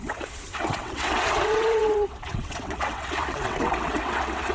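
A hand-thrown cast net splashing down onto a muddy pond about a second in, a loud burst of water that stops sharply, followed by smaller splashes and sloshing as the fisherman wades through the water.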